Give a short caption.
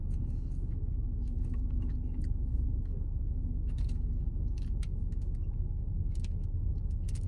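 A person chewing sushi, with scattered small clicks of wooden chopsticks and food packaging, over a steady low rumble inside a car.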